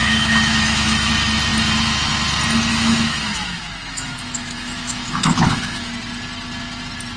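Boom truck's engine running at raised revs to work the boom, then slowing to a low idle about halfway through. A few short knocks follow a little later.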